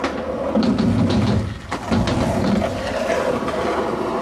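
Skateboard wheels rolling on concrete: a steady rumble with scattered sharp clicks and knocks of boards.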